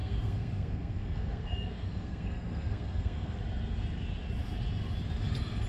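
Steady low rumble of road traffic, with a few faint, short high tones over it.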